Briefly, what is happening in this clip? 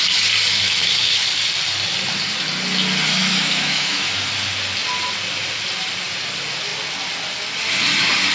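Marinated chicken pieces sizzling as they fry in a little oil in a nonstick pan.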